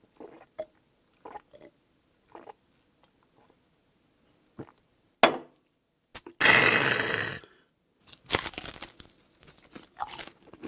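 Crunching and chewing on crispy deep-fried pork-belly chicharron, in scattered bites. There is a sharp crack about halfway through, followed soon after by a louder burst of crunching.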